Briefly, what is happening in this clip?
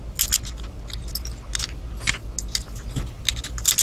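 Small screws being driven with a hand screwdriver into RC truck chassis parts.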